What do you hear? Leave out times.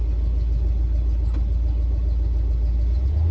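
Classic Ford pickup truck on the move, heard from inside the cab.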